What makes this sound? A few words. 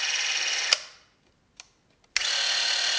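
film camera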